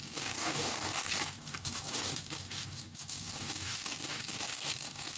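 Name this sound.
plastic packaging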